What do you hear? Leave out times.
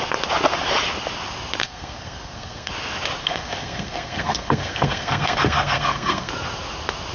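Kitchen knife slicing through a raw joint of meat on a wooden cutting board.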